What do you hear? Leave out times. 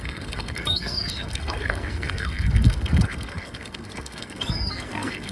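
Mallard ducks feeding in the grass and shallow water at a pond's edge, with soft duck calls and many small clicks of dabbling.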